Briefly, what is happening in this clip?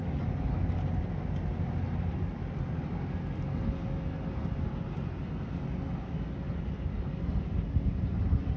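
Tractor diesel engine running steadily as it pulls away with a mounted hay tedder, with wind buffeting the microphone.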